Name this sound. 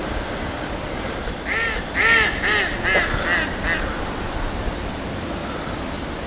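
waterfowl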